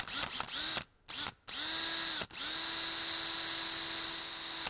DeWalt Drill 1
Sample of a DeWalt handheld power drill.